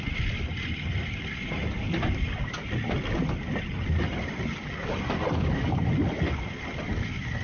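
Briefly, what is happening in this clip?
Wind buffeting the microphone aboard a small boat at sea, a continuous low rumble with uneven gusts.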